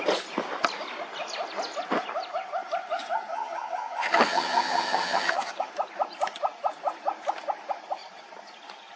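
An animal call repeated as a fast, even series of short notes, about four a second, for several seconds before it fades out. There is a brief hiss about halfway through, and a few clicks near the start.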